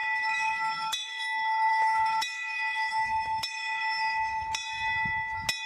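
Temple bell rung by hand, struck about once every second and a bit, five strikes, each keeping up a steady metallic ring that never dies away between strokes.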